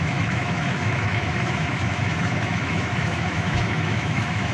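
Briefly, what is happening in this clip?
Chicken in sweet soy sauce simmering in a wok over a gas burner: a steady bubbling and hiss as the liquid cooks down, with a few faint clicks.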